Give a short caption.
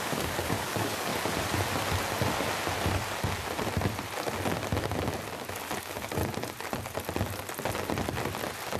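Heavy rain pouring steadily onto a nylon tarp and tent, a dense, even hiss of drops.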